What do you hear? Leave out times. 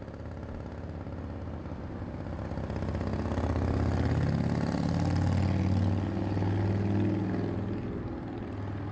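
A motor vehicle driving past on the street.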